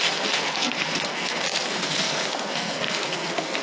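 Idaho Pasture pigs chewing and rooting through a pile of dry corn husks and cobs: irregular crackling and crunching over a steady background hiss.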